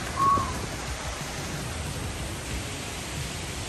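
A steady, even rush of outdoor background noise on a forest trail, with one short call about half a second in.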